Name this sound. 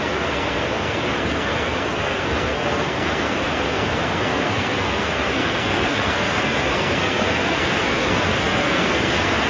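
wind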